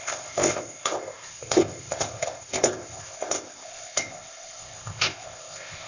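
Metal spatula scraping and clinking against an aluminium pot, stirring chayote and carrots as they sauté, over a steady sizzle of frying. The strokes come about twice a second and stop about five seconds in, leaving only the sizzle.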